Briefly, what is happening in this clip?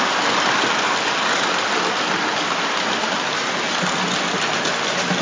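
Märklin model trains running on the layout: a steady rolling noise of metal wheels on track and small motors.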